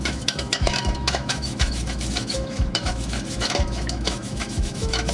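A toothbrush scrubbing a bicycle chainring and rear derailleur in a bucket of degreaser, in quick, repeated wet rasping strokes. This is the parts being degreased.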